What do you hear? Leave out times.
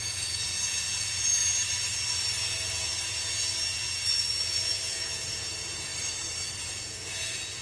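Cars of a loaded rock train rolling past with their wheels squealing in several steady high tones.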